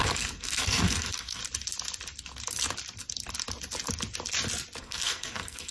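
Clear plastic wrapping crinkling and rustling as a handbag's chain strap is pulled out and unwrapped, loudest at the very start, then in short irregular crackles.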